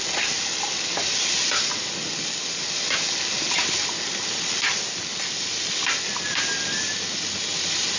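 Boiled chickpeas and onion sizzling in oil in a pan while a wooden spatula stirs and tosses them, knocking against the pan about once a second. The stirring stops about six seconds in, leaving the steady sizzle.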